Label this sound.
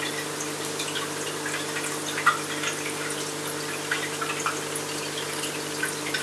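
aquarium water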